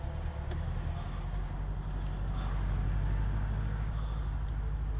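Subaru WRX STI's turbocharged 2.5-litre flat-four running at low revs as the car rolls slowly along, a steady deep drone heard from inside the cabin.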